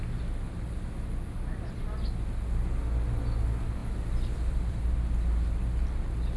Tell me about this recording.
Traffic Sound, Birdsong, In the nearby marina, Hot weather